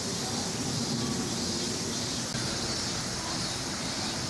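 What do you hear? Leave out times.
Steady outdoor background noise: an even hiss with a low rumble underneath, holding a constant level with no distinct separate sounds.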